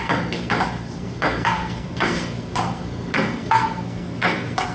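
Table tennis rally: the ball clicking off the paddles and bouncing on the table in a steady back-and-forth, about eleven sharp strikes, several with a short ringing ping.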